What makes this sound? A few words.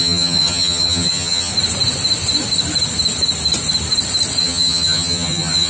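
insect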